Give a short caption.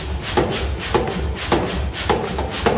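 Power hammer running with a fast, even rhythm of knocks, its ram striking red-hot steel on the bottom die as an axe blank is forged.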